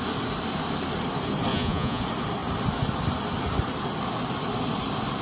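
Steady hiss of a propane canister stove burning at full under a charring tin, with flammable gas from the scorching cloth venting around the tin and burning, swelling slightly about one and a half seconds in.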